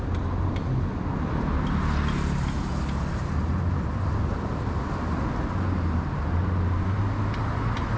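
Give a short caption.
Busy city street ambience: road traffic and a steady low rumble that swells now and then as vehicles pass.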